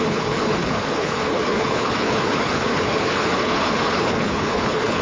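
Gale-force wind blowing and heavy lake surf breaking against a pier, as one steady, even rush of noise.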